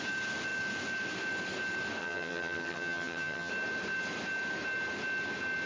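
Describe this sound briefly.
Freight cars of a BNSF mixed freight train rolling past at speed: a loud, steady rumble with a rhythmic clatter of wheels. A steady high-pitched tone sits over it.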